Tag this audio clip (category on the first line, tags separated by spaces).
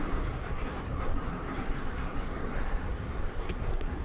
Soundscapes > Urban
2025 81000 Albi City Early Early-morning France FR-AV2 french hand-held handheld market Mono morning NT5 Occitanie Outdoor people Rode Saturday Single-mic-mono Tarn Tascam urbain walking walk-though walkthough Wind-cover WS8